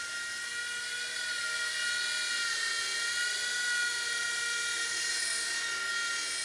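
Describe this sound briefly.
WLtoy V911 micro RC helicopter's small electric motor and rotor running with a high, steady whine, its pitch wavering slightly as the throttle changes.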